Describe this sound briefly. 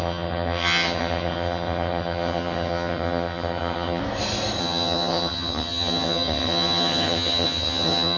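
Freight train led by BNSF diesel locomotives creeping slowly around a curve, with a steady low engine rumble that grows as the locomotives draw near.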